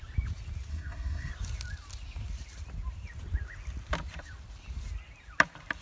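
Small birds chirping over a steady low rumble, with a few sharp knocks near the end.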